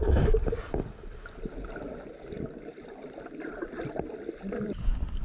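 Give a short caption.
Water sloshing and splashing heard through an underwater microphone as a snorkeler swims below the surface.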